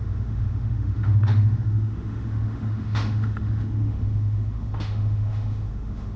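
Tabby cat purring close to the microphone, a steady low rumble that weakens about five and a half seconds in. Four short, sharp clicks come roughly every two seconds over it.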